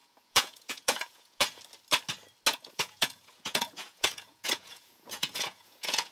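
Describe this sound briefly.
A tool striking wood again and again.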